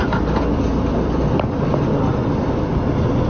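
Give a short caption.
Inside a Shimabara Railway route bus: the engine runs with a steady low rumble, broken by a few clicks and knocks.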